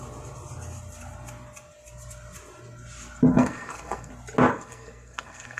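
A slotted cooking spoon stirring rice in tomato broth in a pan, knocking sharply against the pan twice about a second apart, midway through.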